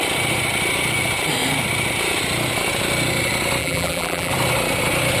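Small motorcycle engine idling steadily, just restarted after taking on water and stalling.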